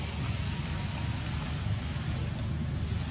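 Steady low rumble with an even hiss above it, unchanging throughout: outdoor background noise with no distinct event.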